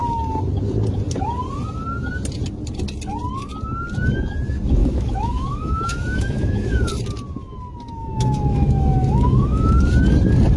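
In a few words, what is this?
siren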